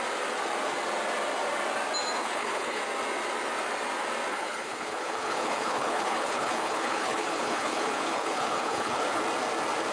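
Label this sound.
propane torch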